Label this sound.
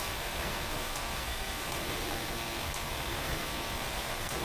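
computer mouse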